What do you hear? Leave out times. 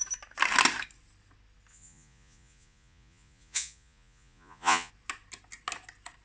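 Plastic Lego Duplo bricks and toy trucks clicking, knocking and rattling as they are handled and set against a plastic crate: irregular short clacks, some in quick clusters.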